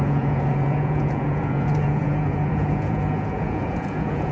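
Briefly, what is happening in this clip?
Tuen Ma line train standing at a station platform: a steady hum and rumble.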